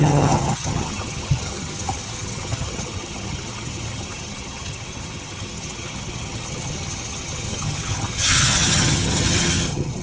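A saucepan of water bubbles steadily at the boil. Near the end, dry white rice is poured in from a glass measuring cup: a loud hissing rush lasting about a second and a half. A few light knocks sound near the start.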